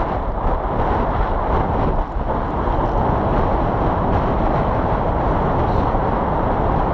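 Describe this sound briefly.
Strong wind buffeting the camera's microphone.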